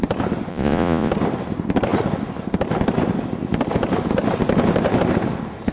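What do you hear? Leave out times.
Consumer firework cake, a 107-shot single-ignition combination Roman candle barrage, firing rapid volleys of shots and bursting, crackling stars in its finale.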